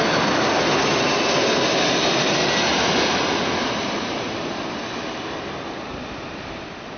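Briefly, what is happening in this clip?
Airbus A330-300 jet airliner passing overhead on final approach to land.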